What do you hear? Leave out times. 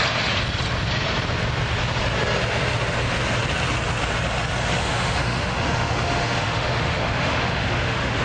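Four jet engines of a Boeing 747 freighter landing.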